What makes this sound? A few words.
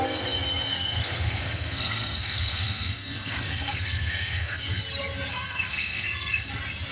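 freight train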